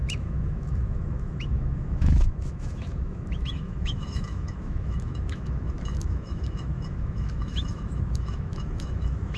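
Small songbirds giving short, high chirps scattered through, over a low steady rumble. A brief loud thump comes about two seconds in.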